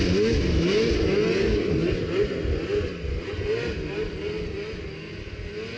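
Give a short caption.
Snowmobile engine revving hard as the sled climbs a steep snow slope.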